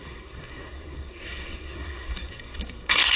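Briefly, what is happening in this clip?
Airsoft replica firing on full auto.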